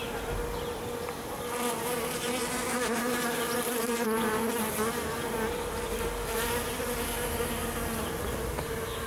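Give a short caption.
Honeybees buzzing as they forage on rhubarb flowers.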